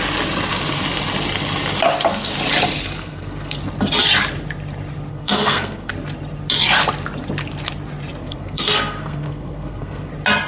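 Water poured into a metal wok of simmering spiced fish and tofu, then a metal spatula stirring and scraping in the wok, with about five sharp knocks of metal on metal.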